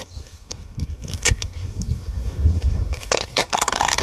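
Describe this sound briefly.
Palmyra palm flower stalks being worked by a tapper with a curved tapping knife and a wooden mallet.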